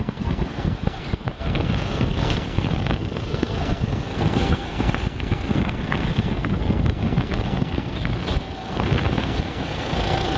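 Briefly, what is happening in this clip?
Racing kart engine at full throttle, heard from the driver's seat, its pitch climbing along the straights and dropping back into the corners, over a loud rushing noise.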